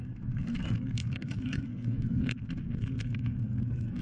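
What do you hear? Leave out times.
Bike tyre rolling fast over a gravel track: a steady low rumble with frequent sharp clicks and rattles of grit and the bike.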